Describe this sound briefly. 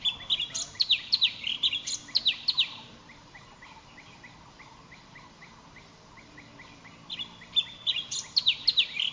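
Cucak cungkok songbird singing.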